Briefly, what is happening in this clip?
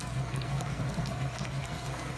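French bulldog puppies lapping and smacking at a tray of wet mashed food: a busy patter of small wet clicks, over a steady low hum.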